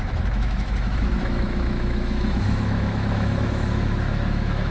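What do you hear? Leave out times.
Octane FD25 forklift's diesel engine running as it drives and works.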